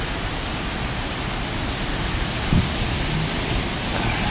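Strong hurricane wind rushing steadily through palm trees and dense foliage, with low gusts buffeting the microphone, one stronger about two and a half seconds in.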